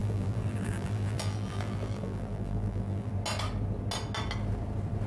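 Short clinks and taps of a utensil against a serving dish and plate as diced cucumber is tipped onto a salad: a single tap about one and a half seconds in, then a quick cluster of clicks a little after three seconds in. A low steady hum sits underneath.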